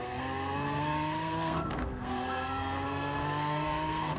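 Lamborghini Countach V12 engine accelerating hard, its pitch rising steadily through a gear. It breaks briefly for an upshift about two seconds in, then rises again, with another shift near the end.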